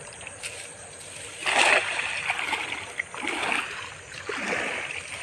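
A cast net hitting the water with a splash about one and a half seconds in, the loudest moment, followed by three more splashes of water about a second apart.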